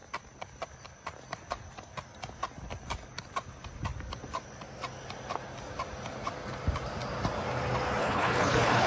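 A horse's hooves clip-clopping on asphalt in an even, quick rhythm of about three to four steps a second. From about two-thirds of the way in, a pickup truck towing a trailer comes along the road, its tyre and engine noise growing louder and covering the hoofbeats.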